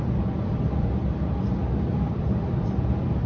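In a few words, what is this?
room noise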